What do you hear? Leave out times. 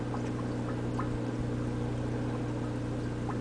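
Aquarium filter running steadily: an even electrical hum with water trickling and pouring. Faint small clicks now and then.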